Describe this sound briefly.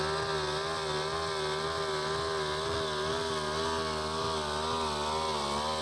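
Engine of a Pro Stock 4x4 pulling truck at full throttle, pulling a weight sled.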